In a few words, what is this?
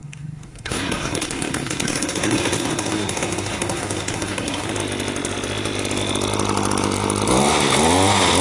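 brush cutter engine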